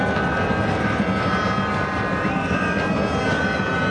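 Steady, loud stadium crowd noise with a deep rumble and a few long held tones rising above it.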